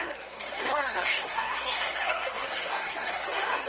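Several people talking at once, overlapping chatter with no single clear voice.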